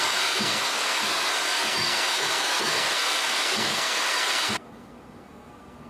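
Large power drill running steadily with a paddle mixer churning cake batter in a bucket, with faint low knocks from the paddle in the bucket; it stops abruptly about four and a half seconds in, leaving only a faint hum.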